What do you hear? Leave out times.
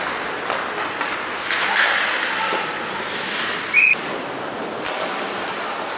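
Ice hockey play in an arena: skates scraping on the ice and sticks clicking.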